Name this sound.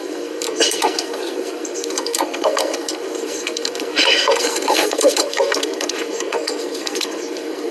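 wrench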